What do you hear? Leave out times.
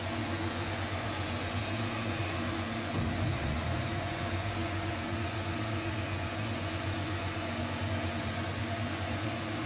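Dongfeng Cummins 4BTA3.9 turbocharged four-cylinder diesel generator engine running steadily at its governed 1500 rpm, a constant machine hum.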